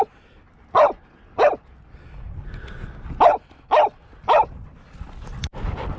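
A dog barking repeatedly: six short, sharp barks, three spaced about half a second to a second apart and then, after a pause, three more in quick succession.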